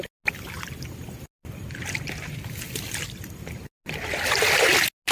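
Water sloshing and splashing, with a louder splash building about four seconds in and lasting about a second. The sound cuts out completely for brief moments a few times.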